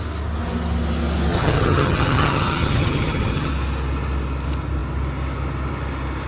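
Road traffic: a low motor-vehicle engine rumble with tyre hiss that swells about one to two seconds in and then fades, as a vehicle passes. Faint clicks of gear being handled come about four seconds in.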